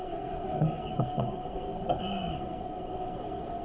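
A man chuckling under his breath: three short breathy catches about a second in, then a brief falling "hmm", over a steady hum in the room.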